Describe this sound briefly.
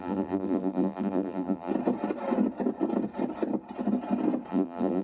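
Wind buffeting a camcorder microphone from a moving car, with a rough, fluttering rush of air and road noise.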